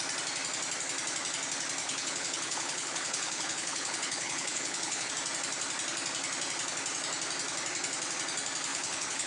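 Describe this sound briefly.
Engine-driven well-boring rig drilling into hard rock, running loudly and steadily without a break.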